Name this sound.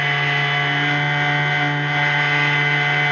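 model aircraft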